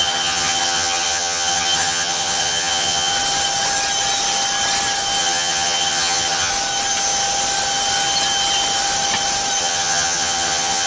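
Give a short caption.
Router spindle of a CNC Shark machine running at full speed while its bit mills out an oval pocket in a wooden panel: a steady high-pitched whine with a slightly wavering higher tone over the hiss of the cut.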